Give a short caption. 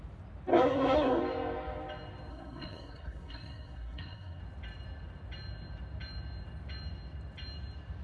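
Approaching CSX diesel locomotive sounding its horn.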